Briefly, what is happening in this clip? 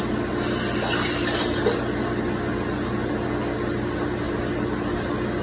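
Kitchen tap running steadily as something is rinsed under it.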